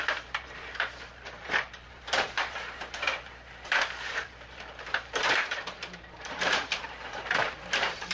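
Stiga rod hockey table in play: plastic rods and player figures clattering as they are pushed, pulled and spun, giving irregular sharp clicks and knocks, several a second.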